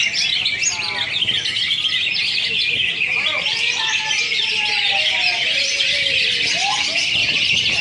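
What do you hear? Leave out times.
Many caged greater green leafbirds (cucak hijau) singing at once in competition: a dense, continuous chorus of rapid high chirps, trills and whistles, with a few slower lower gliding calls now and then.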